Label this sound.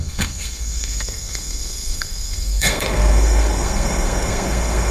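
butane torch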